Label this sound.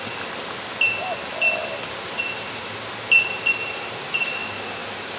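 bird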